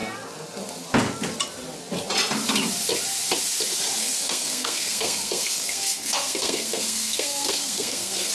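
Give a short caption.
Stir-frying in a metal wok: food sizzling loudly in hot oil while a metal ladle scrapes and taps against the wok many times.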